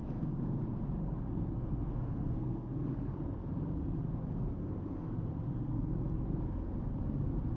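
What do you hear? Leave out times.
Car driving on the open road.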